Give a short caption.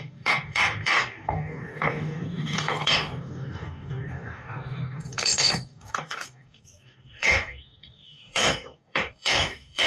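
Hammer blows on steel parts of a motorcycle gearbox being assembled, driving a part onto its shaft.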